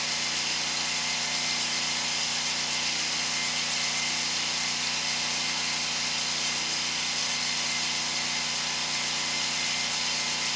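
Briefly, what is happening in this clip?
Sewer hydro-jetter's engine and high-pressure pump running steadily while the jet clears roots from a sewer main, with a slow, regular pulse in the hum.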